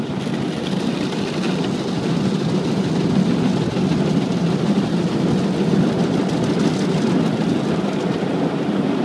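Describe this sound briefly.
An automatic car-wash machine heard from inside the car: a steady mechanical rumble with water spraying onto the car body.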